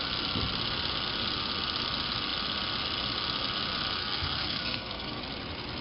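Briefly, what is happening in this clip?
Small Lego Power Functions electric motors whining steadily as they drive the Lego pulling tractor and spin its Lego V6 engine.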